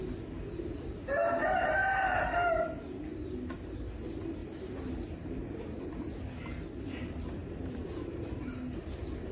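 A rooster crows once, a single crow of about a second and a half starting about one and a half seconds in, over a low steady background.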